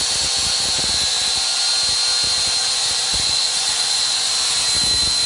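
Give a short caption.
Corded angle grinder running at full speed with its disc cutting through a rusted steel sway bar end link, a steady high whine over an uneven grinding rasp.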